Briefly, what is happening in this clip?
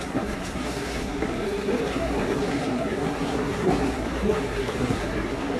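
Steady engine hum from moored purse-seine fishing boats, holding several even tones.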